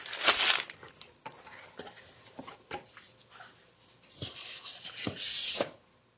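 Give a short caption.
Clear plastic bag crinkling and rustling in several spells.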